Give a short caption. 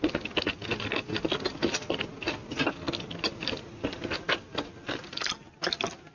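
Close-miked chewing of a mouthful of rice with fried anchovies and peanut tempeh: wet mouth clicks and smacks with crisp crunches.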